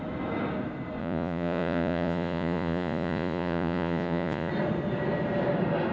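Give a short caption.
Jet airliner passing overhead: steady jet engine noise that grows a little louder, with a faint whine slowly dropping in pitch.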